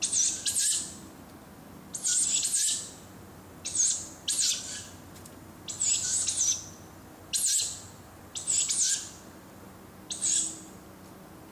Mihkli, Estonia. Young owls in oak grove.